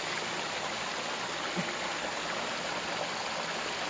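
Steady rush of water pouring from a water outlet into a channel.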